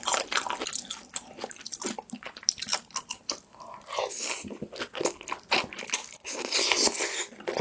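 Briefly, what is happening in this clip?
Close-miked chewing of braised kimchi, Spam and rice: wet mouth sounds with repeated crunches and soft clicks, coming in clusters bite after bite.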